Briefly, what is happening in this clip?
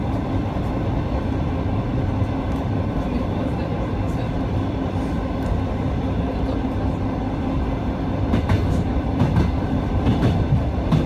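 ET2 electric multiple unit heard from inside the passenger car while running along the line: a steady rumble of wheels and running gear with a low hum.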